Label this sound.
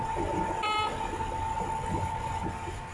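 horn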